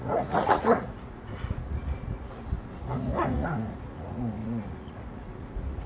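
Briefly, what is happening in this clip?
Dog barking.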